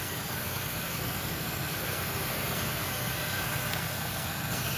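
2003 Ford Ranger's 3.0 L V6 engine idling steadily after a radiator replacement, warming up while the new cooling system is checked for leaks.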